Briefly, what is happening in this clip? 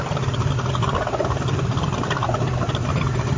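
Mariner outboard motor (a Mercury-built engine) running steadily at low speed.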